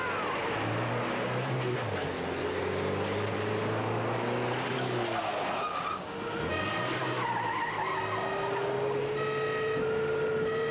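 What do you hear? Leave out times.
Car engines revving hard and tyres squealing through skids in a film car-chase soundtrack, with pitch rising and falling as the cars accelerate and slide.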